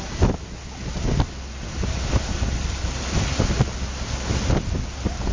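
Floodwater churning and splashing in the wake of a truck driving through it, with wind buffeting the microphone in repeated thumps over a steady low rumble.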